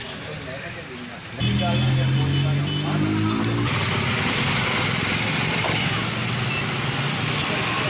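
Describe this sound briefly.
Motor vehicle engines running and passing on a street, with people talking in the background.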